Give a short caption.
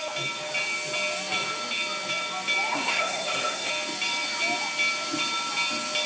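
Steam locomotive at close range: a steady hiss of escaping steam carrying several sustained high tones.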